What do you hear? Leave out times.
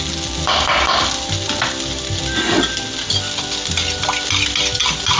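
Bread cubes sizzling in hot oil in a nonstick frying pan, with a spatula scraping and knocking against the pan as they are stirred.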